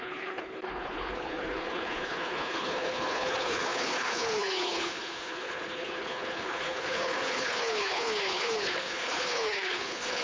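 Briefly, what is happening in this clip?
Porsche 911 GT3 Cup (Type 992) race cars with 4.0-litre naturally aspirated flat-six engines, passing at high revs. The engine note drops in repeated steps as the cars downshift under braking.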